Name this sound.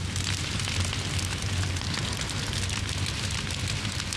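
fire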